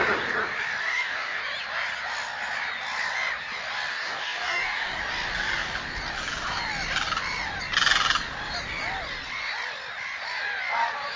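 A large mixed flock of gulls and waterfowl calling, many cries and honks overlapping at once, with one louder harsh call about seven and a half seconds in.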